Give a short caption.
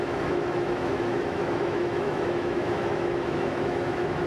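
Steady drone of the ferry MV Salish Eagle's engines and shipboard machinery as the vessel pulls away from its berth: an even hum with one steady pitched tone over a constant rumble.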